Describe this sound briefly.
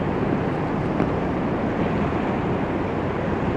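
Steady rush of a fast-flowing river pouring past a concrete causeway, the current running high after rain.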